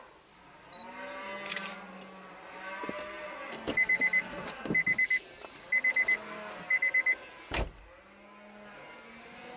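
Cattle mooing repeatedly as the herd moves along. About four seconds in come four loud groups of rapid high beeps, one group a second, and a single sharp knock follows just before the last calls.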